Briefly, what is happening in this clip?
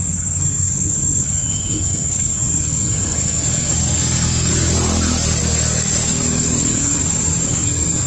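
A steady high-pitched drone of insects, such as crickets or cicadas, runs under the low hum of engines.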